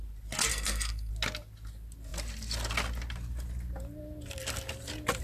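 Dry firewood sticks knocking and clattering together as they are handled and piled, with several sharp knocks, the loudest about half a second in.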